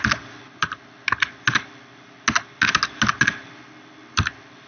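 Computer keyboard being typed on: a dozen or so short key clicks at an uneven pace, in small clusters, as a web address is entered.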